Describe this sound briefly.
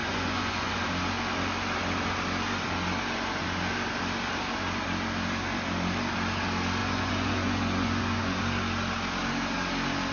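A small engine running steadily at a constant speed, giving a continuous low hum.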